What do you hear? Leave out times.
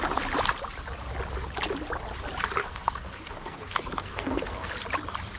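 A double-bladed kayak paddle stroking through calm water: blades dipping and splashing, with drips and small sharp knocks.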